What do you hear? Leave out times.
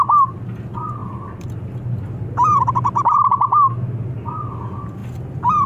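Zebra dove (perkutut) cooing.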